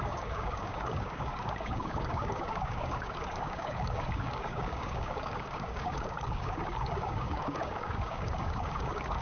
Chaumont-Gistoux, Belgique - The Train river
The Train river, recorded underwater, in a very bucolic landscape.